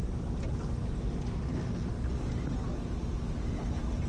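A boat motor running steadily: a low drone with a constant hum through it, without a break.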